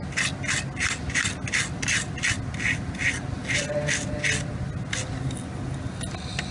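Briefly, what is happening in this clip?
Plastic router case being handled and prised apart: irregular runs of scraping and rubbing with many sharp plastic clicks.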